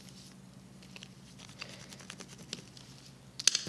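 Hands handling paper and craft materials on a tabletop: light scattered taps, rustles and small clicks, with a louder clatter of several clicks about three and a half seconds in, over a faint steady low hum.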